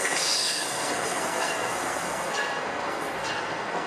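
Electric train running on the rails with steady rolling noise and wheel squeal, broken by short high-pitched pings about once a second.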